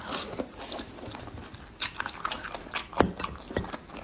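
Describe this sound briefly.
Close-miked eating of snail meat: wet chewing with many sharp mouth clicks and lip smacks, and a few louder slurps.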